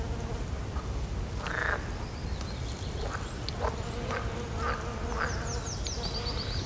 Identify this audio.
Sound effects > Animals
Frogs, early morning, early summer. Frogs calling and spawning. Änggårdsbergen Göteborg.